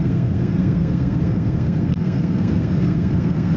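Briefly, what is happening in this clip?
Steady in-cabin drone of a Boeing 787-8 airliner climbing after takeoff: engine and airflow noise heard through the fuselage as an even, unchanging low rumble.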